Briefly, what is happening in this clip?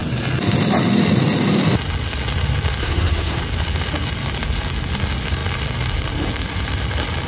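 Stick (electrode) arc welding on the seam of a steel air compressor tank: a steady crackling sizzle of the arc.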